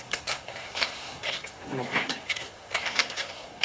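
Small LEGO plastic pieces clicking and clattering as a droid's parts and little barrel containers are handled and pressed into slots: a string of light, irregular clicks, with a sharper click just before the end.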